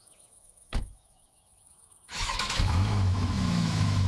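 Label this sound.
car engine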